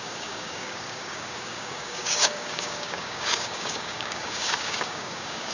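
A freshly sharpened Ka-Bar carbon-steel knife slicing a held-up sheet of paper: four short papery swishes about a second apart, the cut hanging up partway where the edge is thick but still going through well.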